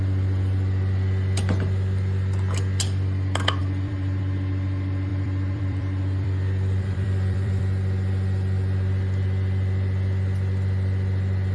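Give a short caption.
Steady low mechanical hum, like a fan or motor running.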